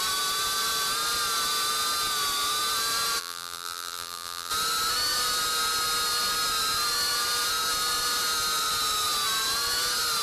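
Brushless motors and propellers of a GEPRC Cinelog 35 ducted FPV cinewhoop drone, a steady high whine whose pitch wavers slightly with throttle and dips near the end.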